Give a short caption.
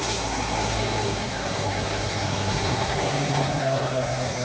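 Backhoe loader's diesel engine running steadily at a low, even note.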